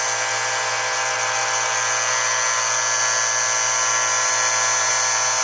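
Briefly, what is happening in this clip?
Cordless drill with a sanding pad running steadily, sanding a black walnut bowl on the lathe, a constant whine.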